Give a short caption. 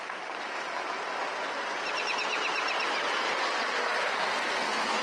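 Steady rain falling on wet pavement and puddles.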